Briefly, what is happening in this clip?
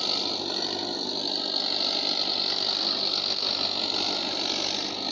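Mahindra tractor's diesel engine running steadily under heavy load, pulling a sand-laden trolley through deep, soft sand.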